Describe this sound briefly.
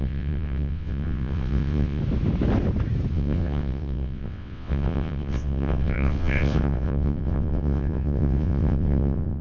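Strong wind buffeting the camera microphone.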